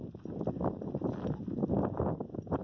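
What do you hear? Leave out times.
Footsteps crunching irregularly on a gravelly dirt path as a person and a dog on a leash walk along it.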